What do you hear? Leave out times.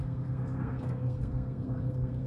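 Small waves lapping and dripping at a lakeshore under a steady low hum.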